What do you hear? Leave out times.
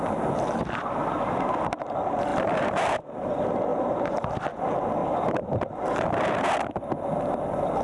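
Fisher & Paykel Nautilus dishwasher mid-wash, recorded from inside the tub: continuous rushing and splashing of water jets against the camera, with irregular sharper slaps of spray.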